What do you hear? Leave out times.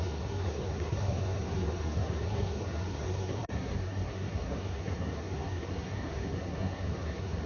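Single-engine turboprop of a Cessna Caravan running with a steady, loud drone and a strong low hum.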